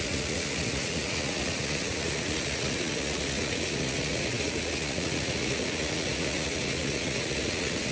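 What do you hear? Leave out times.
Steady rushing and flowing of river water, with no separate splashes standing out.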